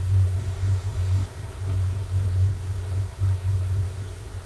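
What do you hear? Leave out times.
Steady low electrical hum from a poor-quality microphone setup.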